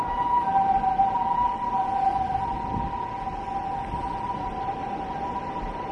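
A Japanese ambulance's two-tone hi-lo siren sounding steadily, over a low rumble of city noise.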